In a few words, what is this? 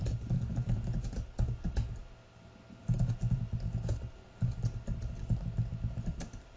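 keyboard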